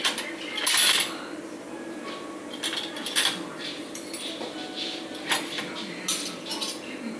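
Metal cutlery clinking as pieces are pulled one by one from a dishwasher's cutlery basket: a string of irregular sharp clinks, the loudest about half a second in.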